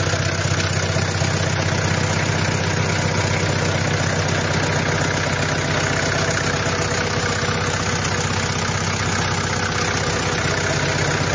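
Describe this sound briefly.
Daihatsu Taft engine idling steadily, heard close up in the open engine bay.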